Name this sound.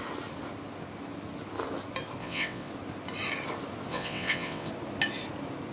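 cutlery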